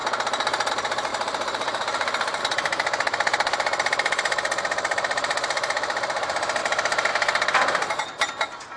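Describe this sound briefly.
Remote-controlled hydraulic breaker hammering concrete, a dense steady racket of blows.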